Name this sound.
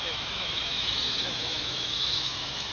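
traffic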